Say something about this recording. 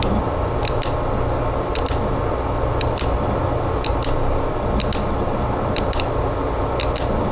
Sound effects > Other mechanisms, engines, machines
MECHClik-Blue Snowball Microphone Plastic, Clicking, Flashlight Nicholas Judy TDC
Plastic clicking like a flashlight.